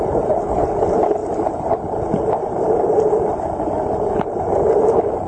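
Muffled rushing and gurgling of water picked up by an underwater camera, steady throughout, with a few faint clicks.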